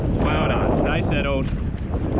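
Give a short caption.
Wind buffeting the microphone over the rush of water along the hull of a surf boat being rowed.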